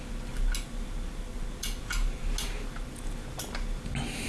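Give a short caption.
Computer mouse clicking, about ten sharp clicks at irregular intervals, with a couple of soft breaths through the nose between them.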